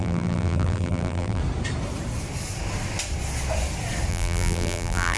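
Street-food stall ambience: a steady low rumble with indistinct voices and a few sharp clicks.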